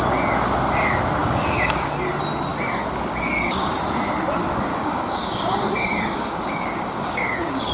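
Small birds chirping, short repeated chirps about twice a second, over a steady low background rumble.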